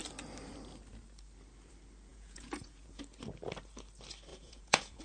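A person drinking from a plastic water bottle: quiet swallowing and handling of the bottle, with scattered small clicks and one sharp click about four and a half seconds in.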